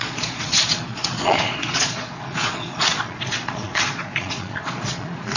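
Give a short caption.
Dry leaf litter crackling in a scattered run of short, crisp snaps and crackles as a newborn monkey stirs on the dry leaves.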